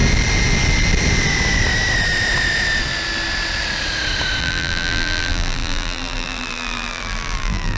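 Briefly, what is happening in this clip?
Traxxas E-Revo RC truck's Hobbywing 2200kv brushless motor and gear drive whining, its pitch rising and falling with speed, over a rumble of tyres on the asphalt, heard from a camera on the chassis.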